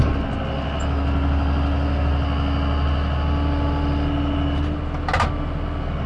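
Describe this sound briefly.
Tractor engine running steadily, heard from inside the cab as the front-end loader pushes snow.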